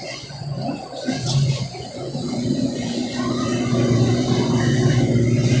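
A steady low mechanical hum that comes in a couple of seconds in and grows gradually louder, over faint handling noise.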